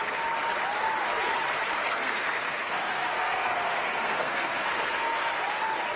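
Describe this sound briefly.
Large audience applauding steadily, with a faint tone gliding up and down through the clapping a few times.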